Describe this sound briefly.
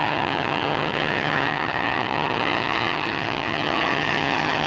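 Embraer E190 airliner's twin General Electric CF34-10E turbofan engines on approach and landing. A steady jet rumble builds as the aircraft passes close, with a high whine running over it.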